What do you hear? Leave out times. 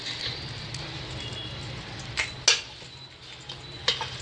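Bánh khọt batter sizzling in the wells of an aluminium bánh khọt pan, with scattered sharp clicks and scrapes of a metal spoon against the pan as the cakes are lifted out.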